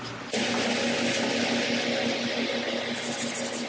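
A machine switches on abruptly about half a second in and runs with a steady, evenly pulsing hum. Near the end come faint rubbing strokes of a gray Scotch-Brite pad scuffing primed sheet metal by hand.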